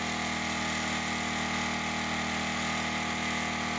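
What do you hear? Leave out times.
Corded electric hammer drill running steadily without a break, drilling into concrete.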